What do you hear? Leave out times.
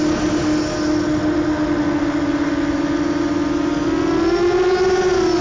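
Blackout Mini H quadcopter's brushless motors and propellers whining steadily, heard close from the onboard camera.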